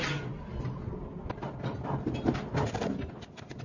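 Metal workshop clatter: steel plates clanking and scraping as they are handled at a forging press, with a quick run of sharp metallic knocks near the end.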